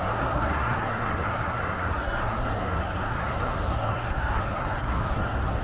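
Steady wind noise on an outdoor nest-camera microphone, an even rushing hiss with a low rumble underneath.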